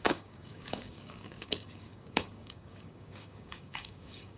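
Paper and clear plastic pockets of a handmade paper explosion box crinkling and clicking as fingers handle them: a scattering of short, sharp crinkles and taps, the loudest three about a third of a second in, near the middle and just after it.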